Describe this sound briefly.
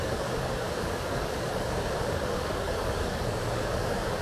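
Water rushing steadily in an upward-flowing waterfall fountain, an even, unbroken wash of water noise.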